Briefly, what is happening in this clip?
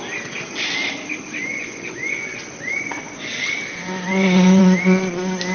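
Forest insect sounds.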